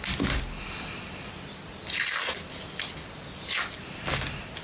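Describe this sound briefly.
Paper pattern sheets rustling and sticky tape being pulled off a roll and torn, in several short scrapes.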